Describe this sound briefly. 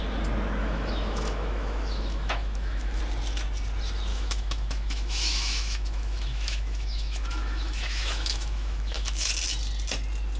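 Gloved hands pressing and wrapping a self-adhesive foam strip around the edges of a new aluminium heater matrix: scattered rustling, crinkling and light clicks.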